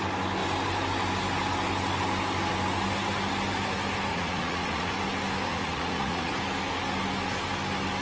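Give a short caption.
Engines of a Blaw-Knox PF-161C asphalt paver and the dump truck feeding it running steadily.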